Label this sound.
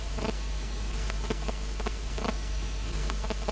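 crystal radio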